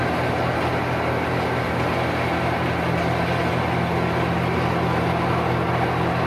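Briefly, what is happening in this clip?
Absorbent cotton lap forming machine running, its V-belt drives, pulleys and gears giving a loud, steady mechanical hum.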